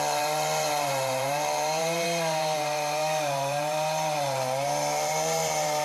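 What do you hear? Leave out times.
Stihl MS 290 two-stroke chainsaw running at high revs, cutting into the base of a standing tree.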